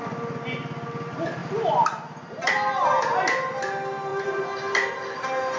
Tainan Koxinga ancestral shrine 台南鄭成功祖廟 - Taiwanese Opera performance 歌仔戲表演
The ceremony hold in Tainan Koxinga ancestral shrine.
West Central District, Tainan City, Taiwan, 26 June